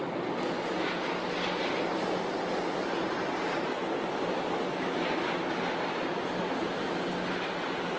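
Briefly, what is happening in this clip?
São Paulo Metro Line 1 train pulling into an underground station.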